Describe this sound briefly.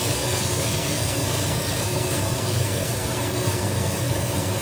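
Steady sizzling of sliced tempura fish cake frying in hot oil with garlic in a frying pan as it is stir-fried, over a low steady hum.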